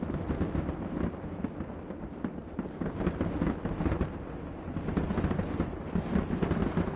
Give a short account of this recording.
Fireworks ricocheting off of the concrete walls of the Federal Court House. Recorded with a Marantz PMD661 and a pair of DPA 4060s